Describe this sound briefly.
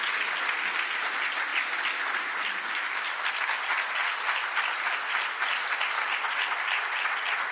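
Audience applauding: dense, steady clapping from many people.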